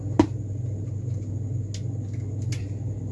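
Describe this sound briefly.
Steady low room hum.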